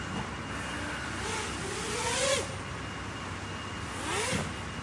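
FPV miniquad flying past, its motor whine rising in pitch twice as the throttle is punched, each time ending in a whoosh of props.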